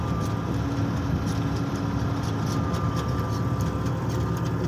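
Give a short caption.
Motor grader's diesel engine running steadily as its blade spreads gravel.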